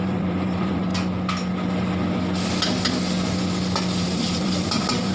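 A steel ladle stirring and clinking against a steel wok, with gravy frying in hot oil and sizzling from about halfway through. A steady low hum runs underneath.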